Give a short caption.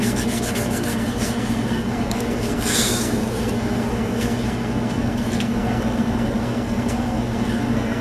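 Steady low electrical hum.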